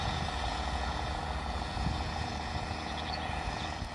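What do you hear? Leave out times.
Ford TW25 tractor's straight-piped six-cylinder turbo diesel working under load as it pulls a four-furrow plough.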